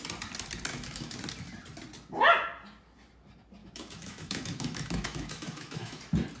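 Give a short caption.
Small dog running fast on a hardwood floor, its claws clicking and skittering in quick runs.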